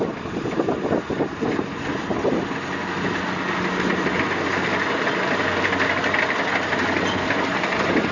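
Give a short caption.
Kubota combine harvester running steadily while cutting rice: a steady diesel engine drone mixed with the noise of the cutter and threshing gear, with a steady higher whine joining in the later part.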